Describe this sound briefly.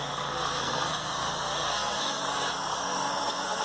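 The engine of a walk-behind stump grinder running steadily under load while its spinning cutter wheel grinds through a large cottonwood root, throwing wood chips and dirt.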